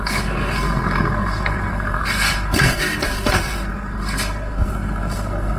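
Excelvan food dehydrator running with a steady hum. About two and a half seconds in there is a sharp plastic knock, followed by a couple of lighter clicks, as its clear lid is lifted off the trays.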